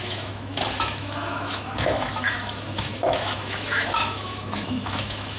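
Boiled potato mixture being mashed and kneaded by hand in a stainless steel plate: soft squishing with short scrapes and knocks against the steel about once a second, over a steady low hum.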